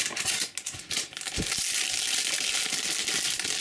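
A Topps Match Attax foil booster pack being torn open and crinkled in the hands: a dense crackling rustle that swells and is loudest through the second half.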